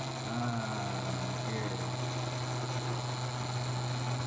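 Countertop blender motor running at a steady pitch, blending ice with coffee, banana and dates in its glass jug.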